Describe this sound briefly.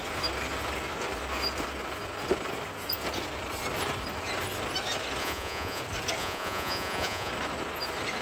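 CJ 550 jeep driving over a rough dirt track: the engine runs with a steady low rumble under the constant rattle and clatter of the open body, with frequent sharp knocks.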